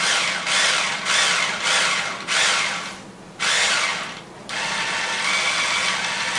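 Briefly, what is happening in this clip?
Electric hand mixer's motor whirring, its pitch stepping up and down as it is switched between its four speeds to play a tune.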